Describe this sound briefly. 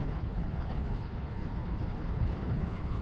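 Steady low rumbling background noise, with faint higher sounds coming and going within it.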